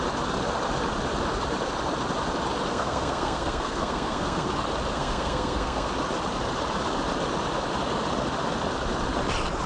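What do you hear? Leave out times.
Steady rush of flowing river water.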